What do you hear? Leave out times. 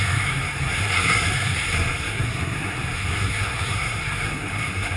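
Polaris snowmobile engine running under way on a snow trail, its pitch climbing several times as the throttle is opened and easing back between.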